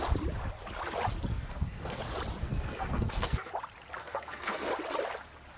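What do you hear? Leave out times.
Wind buffeting the microphone over gently lapping shallow water at the shoreline.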